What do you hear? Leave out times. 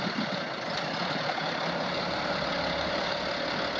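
Deutz BF6L513R six-cylinder air-cooled turbo diesel of a 1989 Deutz Allis 9170 tractor, running steadily at an even level.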